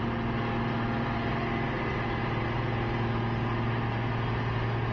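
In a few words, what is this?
construction machinery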